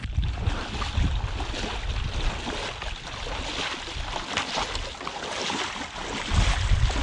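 Wind rumbling on the microphone over water sloshing and splashing as a hunter wades through shallow marsh water skimmed with thin ice. A sharp click sounds just after the start.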